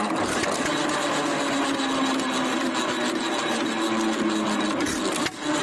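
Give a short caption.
Fuller & Johnson single-cylinder hit-and-miss engine running steadily while belt-driving an ice cream freezer.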